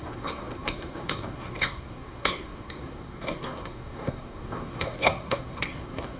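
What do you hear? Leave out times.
Steel snap ring being worked into its groove in a Ford C4 automatic transmission clutch drum, on top of the clutch plates: irregular light metallic clicks and taps.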